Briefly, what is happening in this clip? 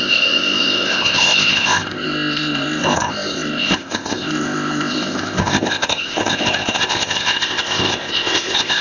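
Electric-driven hydraulic pump and motors of a radio-controlled Hitachi Zaxis 870 scale model excavator whining steadily.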